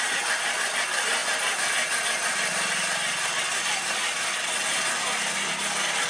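Steady street-market background noise: an engine running with a low hum, and distant voices.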